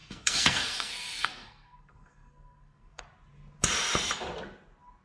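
Two bursts of rushing air from the truck's air-ride suspension valves, which let air through to the air bags. The first runs about a second and tails off; the second, about four seconds in, is shorter.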